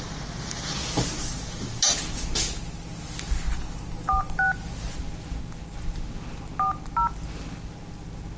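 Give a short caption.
Touch-tone phone being dialed: short keypad beeps in three quick groups, about ten in all.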